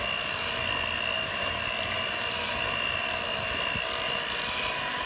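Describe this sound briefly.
Electric stand mixer running steadily, its beaters turning through donut batter in a bowl: a constant motor whine.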